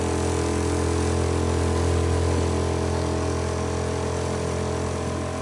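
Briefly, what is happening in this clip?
Honda 2.3 four-stroke outboard motor running steadily, pushing a small boat along, with the rush of water and wind.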